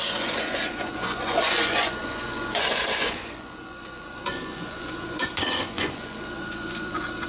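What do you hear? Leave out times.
Metal spoon stirring and scraping around the inside of a stainless steel pot of hot jam while skimming off the foam, in a series of scraping strokes with short pauses between them.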